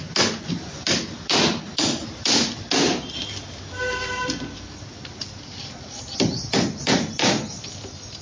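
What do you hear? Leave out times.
Claw hammer driving nails into the timber boards of a wooden footing formwork box.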